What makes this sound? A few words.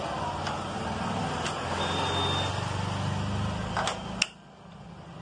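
hand tools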